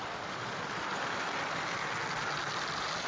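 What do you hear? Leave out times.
Clockwork motor of a Bassett-Lowke O gauge tinplate locomotive running, its gears grinding, with the train's wheels running along the rails. The sound swells and eases as the train moves round the layout.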